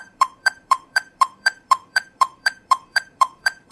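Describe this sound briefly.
Metronome clicking steadily at 120 beats per minute, subdivided into eighth notes.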